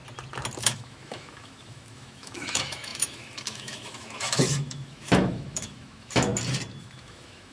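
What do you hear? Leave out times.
Irregular metallic clicks, knocks and short rattles of a muzzleloading rifle and its loading gear being handled between shots.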